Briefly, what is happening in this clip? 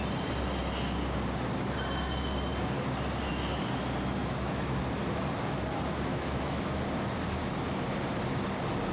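Two-car KiHa 40-series diesel railcar train (KiHa 47 and KiHa 40) idling at the platform with a steady diesel engine sound.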